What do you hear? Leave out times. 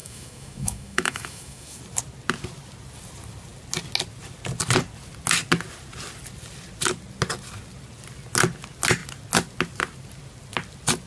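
Slime mixed with small beads being pressed, folded and kneaded by fingers, giving off irregular crackling clicks and pops.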